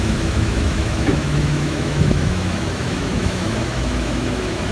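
Hunter wheel balancer spinning a mounted car wheel and tire under its lowered hood guard, giving a steady mechanical run noise. This is a measuring spin to check the wheel's balance after a wheel weight was added.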